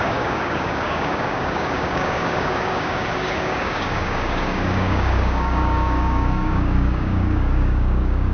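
Road traffic noise; about five seconds in, a vehicle engine's low drone comes in close and louder.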